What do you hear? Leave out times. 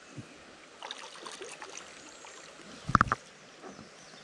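Shallow creek water trickling and splashing while a hooked fish is played on a spinning rod.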